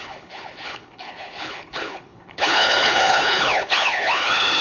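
Cordless drill boring into driftwood: a few short trigger bursts with the motor whine rising and falling, then a steady high-speed run that sags briefly under load about four seconds in and picks back up to speed.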